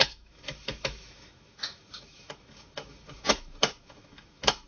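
Sharp, irregular clicks and taps of a circuit board being seated and screwed back into the plastic base of a Technics SL-J110R turntable with a screwdriver, the screwdriver tip and board knocking against the plastic chassis.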